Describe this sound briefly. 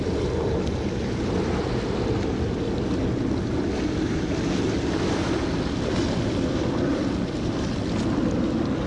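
Wind buffeting the microphone over surf washing against the jetty's rocks, a loud, steady rush with no breaks.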